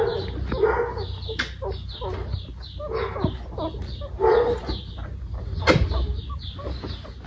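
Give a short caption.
Young puppies squeaking and whimpering in short, irregular cries while being handled.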